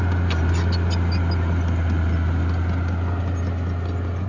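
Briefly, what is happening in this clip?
Small crawler bulldozer's diesel engine running steadily with a deep hum while it pushes rocky dirt, with scattered clicks and scraping from the tracks and stones.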